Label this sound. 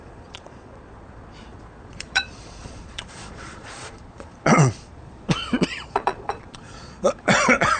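cough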